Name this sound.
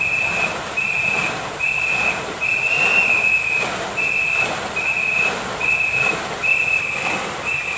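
whistle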